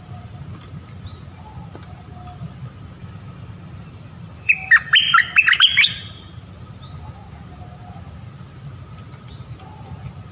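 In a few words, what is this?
bulbul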